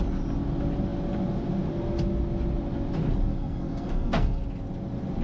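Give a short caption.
Excavator's diesel engine running steadily under load.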